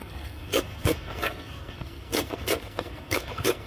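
Kitchen knife chopping fresh coriander leaves on a banana leaf: a string of short, crisp cuts at an uneven pace, starting about a second in.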